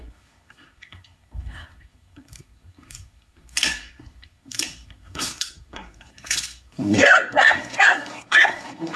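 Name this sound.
car horn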